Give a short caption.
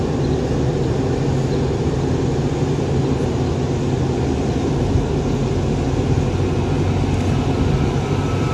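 Pesa Link 730ML diesel multiple unit pulling in alongside the platform.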